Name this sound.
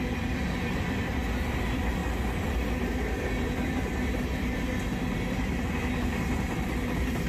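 freight train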